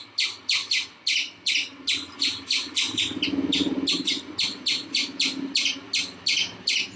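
Rapid, regular chirping calls, about three a second, each a short high-pitched note sweeping down.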